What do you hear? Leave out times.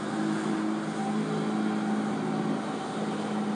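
Steady low mechanical hum of a large ship's machinery, heard from aboard, over a steady rushing noise.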